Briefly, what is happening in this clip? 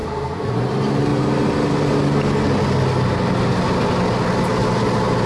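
Inside a moving vehicle at speed.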